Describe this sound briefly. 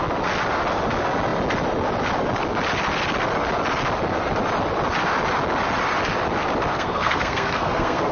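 Concert crowd of fans screaming, overloading a phone's microphone into a steady, distorted wash of noise.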